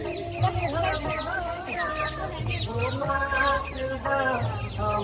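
Birds calling in a rapid series of short, falling chirps, about three a second, over the chatter of a crowd of people.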